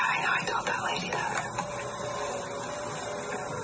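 Hushed voices whispering, loudest in the first second, then a steady background hiss.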